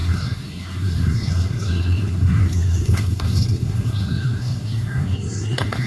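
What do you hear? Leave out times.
Small birds chirping and calling over a low steady hum, with a few light clinks of a small steel spoon scraping a miniature pan.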